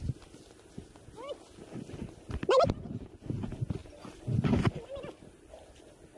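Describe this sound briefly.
Animal cries.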